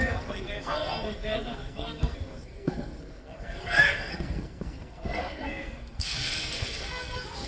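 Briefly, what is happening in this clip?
Outdoor youth football match: players and spectators calling out.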